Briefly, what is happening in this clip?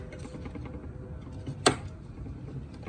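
Metal brackets and small hardware being handled on a plywood panel: about eight sharp clicks and taps at irregular intervals.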